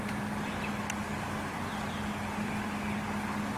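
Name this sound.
ambient noise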